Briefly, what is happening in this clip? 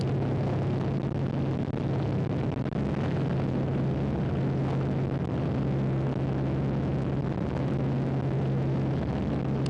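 Work boat's engines running steadily under heavy wind and sea noise.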